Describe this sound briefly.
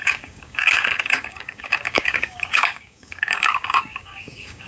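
Handling noise of a die-cast toy car being dipped in a small plastic tub of water and picked up from the playset.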